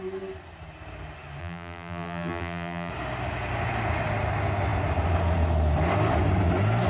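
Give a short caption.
1986 Trail Manta snowmobile running on its original engine, driving through deep snow: the engine grows louder as the sled comes closer.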